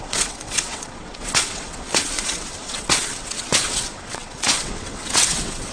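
Wooden mallet knocking on hazel scollops, pinning the liggers down into a water-reed thatch. Two light taps, then a series of about seven sharp knocks, roughly one a second.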